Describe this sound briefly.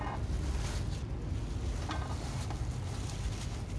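Fried pork shaken out of a plastic bag into a metal bowl, the bag rustling and the pieces clinking in the bowl, while cats meow in short calls.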